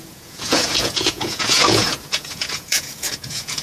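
Rustling and crinkling of a plastic blister pack of coin-cell batteries being picked up and handled, with a short click at the start and a sharper click about three seconds in.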